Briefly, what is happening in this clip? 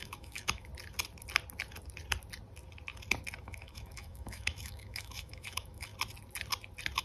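Chihuahua puppy gnawing a hand-held chew stick.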